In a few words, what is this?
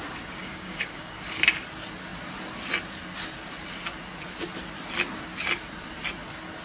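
spreader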